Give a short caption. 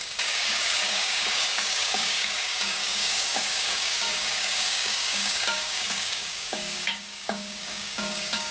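Asparagus, carrot and abalone sizzling in butter in a hot wok as they are stir-fried and tossed, with sharp knocks of the utensil against the pan.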